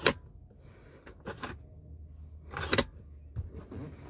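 Sharp plastic clicks from a car's rear centre armrest being handled. One comes about a quarter second in as the cup-holder cover is moved, a fainter one comes near the middle, and a louder clack comes about three seconds in as the armrest is folded up into the seatback. A faint low hum runs beneath.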